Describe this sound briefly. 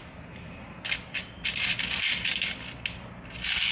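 Small plastic Mastermind code pegs clattering and clicking as fingers sift through them in the board's tray and push them into the holes. A string of short rattles.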